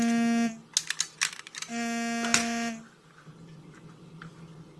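Two long steady tones of the same pitch, about a second each, one at the start and one about one and a half seconds in. Between them come light clicks of the plastic parts of a Transformers Titans Returns Six Shot figure being handled and fitted into jet mode.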